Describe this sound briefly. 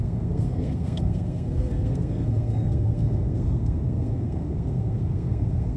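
A car driving along a street, heard from inside the cabin: a steady low rumble of engine and road noise.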